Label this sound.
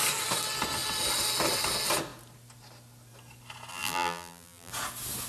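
impact gun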